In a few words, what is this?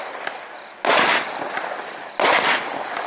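firework cake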